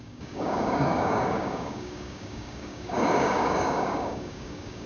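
A person snoring as she sleeps: two drawn-out snores, each about a second and a half long and about two and a half seconds apart.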